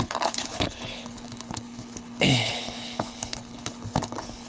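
Small clicks and taps of a plastic action figure being handled as one of its removable hands is pulled off to free it from the handcuffs. Two sharp clicks in the first second are the loudest, a few fainter ones follow, and a steady low hum runs underneath.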